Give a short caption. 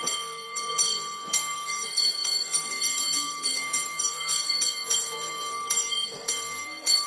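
Cable car bell rung by hand in a quick, rhythmic pattern of strikes that keep it ringing continuously.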